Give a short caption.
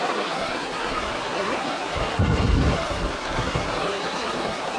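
Shallow mountain river rushing steadily over rocks through fast riffles.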